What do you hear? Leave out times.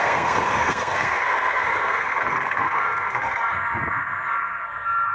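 A Renfe class 253 (Bombardier Traxx) electric freight train passes close by at speed, its long rake of empty car-carrier wagons making a loud, steady rush of wheels on rail.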